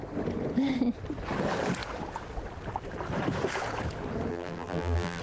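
Choppy waves slapping against an aluminum bass boat's hull as it rocks, with wind buffeting the microphone and a few short knocks from the chop.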